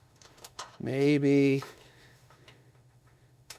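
A few scattered small metallic clicks and ticks as a stainless button-head bolt and washer are fitted and hand-threaded through an aluminum rail into a threaded crossbar, over a faint steady low hum. One short spoken word about a second in.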